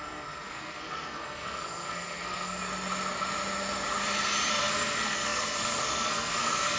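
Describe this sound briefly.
DB class 103 electric locomotive hauling an InterCity train past on curved track.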